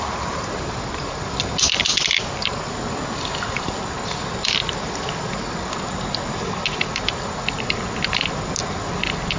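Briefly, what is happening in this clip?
Hands working through the wet flesh of a giant freshwater mussel, with scattered light clicks of pearls knocking against each other and the shell.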